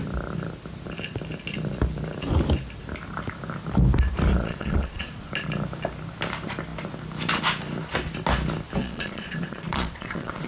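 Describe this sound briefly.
Domestic cat purring while it eats dry kibble from a ceramic plate, the purr swelling and fading with each breath.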